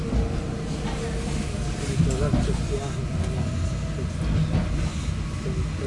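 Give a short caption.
Narrow-gauge electric railcar running at speed, heard from inside the car: a steady low rumble of the wheels on the track.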